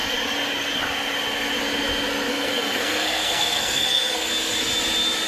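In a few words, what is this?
leaf blower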